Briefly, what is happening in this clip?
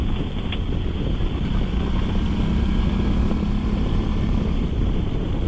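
Suzuki V-Strom 650 motorcycle riding at road speed: wind rushing over the microphone mixed with the hum of its V-twin engine and tyre noise, with a few faint clicks.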